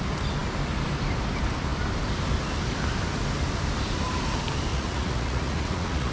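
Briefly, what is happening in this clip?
Steady low rumble of outdoor background noise, even throughout with no distinct events standing out.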